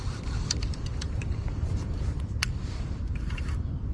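Wind rumbling on the microphone, with scattered sharp clicks from a baitcasting reel being handled, the sharpest about two and a half seconds in.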